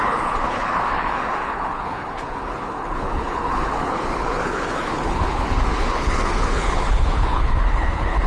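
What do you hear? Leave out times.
Road traffic: two cars pass by on the street.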